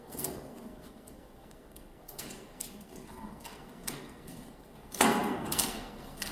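Footsteps on a hard floor and a hand-held camera being handled, short scattered knocks and clicks, with two louder sharp knocks a little after five seconds in.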